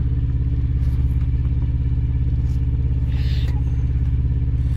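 Diesel engine idling steadily with an even, fast low throb. A brief faint hiss comes about three and a half seconds in.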